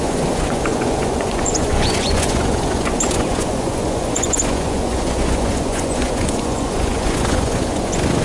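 Scattered thin, high call notes of small songbirds, a few of them falling in pitch, over a steady low outdoor rumble. A few sharp clicks come close together about four and a half seconds in.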